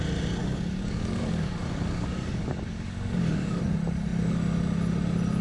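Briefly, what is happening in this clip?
Zontes X1 350's liquid-cooled single-cylinder engine running under way.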